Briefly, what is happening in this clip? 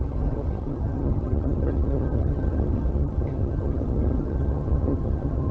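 Pan Am Railways freight train of boxcars rolling slowly past while switching: a steady low rumble of wheels on rail, with faint steady high tones above it.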